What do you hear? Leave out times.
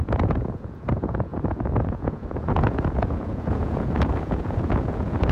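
Wind buffeting the microphone over the low rumble of a car driving along a city street.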